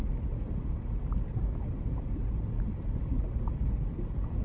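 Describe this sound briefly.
Steady low underwater rumble, a deep even wash of noise with faint scattered ticks.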